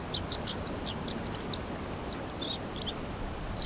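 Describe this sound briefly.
Several small birds chirping and whistling in scattered bursts, with a quick run of short calls early and busier chirping later, over a steady rushing of river water.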